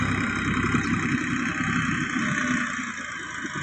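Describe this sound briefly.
Bull Power farm tractor's diesel engine running under load as it pulls a tine cultivator through dry soil.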